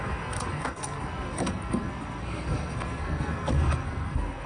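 Refuelling handling sounds: a few sharp clicks and knocks as a pickup's fuel door and cap are opened and the pump's grade button is pressed, with a heavier thump about three and a half seconds in, over steady forecourt and traffic noise.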